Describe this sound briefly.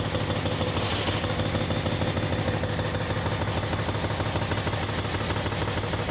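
Excavator-mounted hydraulic breaker hammering rapidly on the floor.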